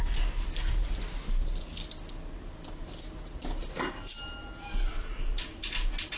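Light scattered clicks and ticks of small screws being handled and set into a radiator against a steel PC case top panel, with one sharper metallic clink about three and a half seconds in that rings briefly.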